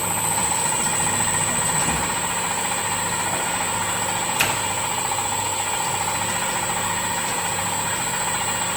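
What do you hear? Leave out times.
Boutelje Honey Auger running steadily as it grinds crystallised honey, a continuous machine hum with a high whine. A few sharp clicks come at irregular moments.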